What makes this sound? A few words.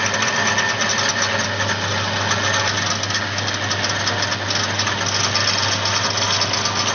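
bench drill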